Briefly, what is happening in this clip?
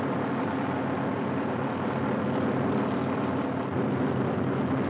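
Helicopter engine and rotor running steadily overhead.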